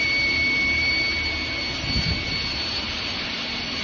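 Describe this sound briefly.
CNC automatic pipe threading machine running while machining a PVC pipe, a continuous hissing mechanical noise.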